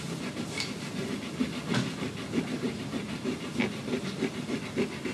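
Oil pastel being rubbed back and forth on paper, blending yellow over orange: quiet, rhythmic scrubbing strokes about three a second, with a single sharp tap about two seconds in.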